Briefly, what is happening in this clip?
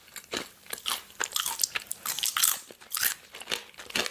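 Close-miked crunching and chewing of crisp plantain chips.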